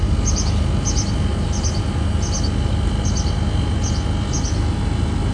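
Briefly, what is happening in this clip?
Steady low background rumble with a faint hum.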